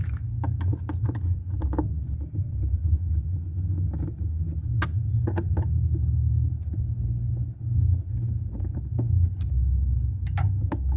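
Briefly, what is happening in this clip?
Scattered clicks, scrapes and knocks of the plastic air filter cover being unfastened and worked off a Honda Dream 110's airbox, over a steady low rumble.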